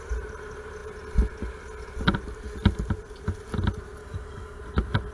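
Franklin cable skidder's diesel engine running with a steady drone. Irregular knocks and clanks come from the machine jolting over rough ground, several close together in the second half.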